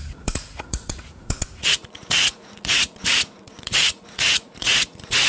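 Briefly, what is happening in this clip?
Ratchet wrench loosening the camshaft bearing cap bolts on an aluminium cylinder head.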